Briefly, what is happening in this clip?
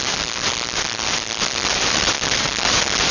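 Concert crowd cheering and screaming, a dense loud hiss with crackling distortion from an overloaded microphone.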